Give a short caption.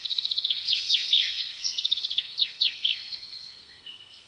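A songbird singing.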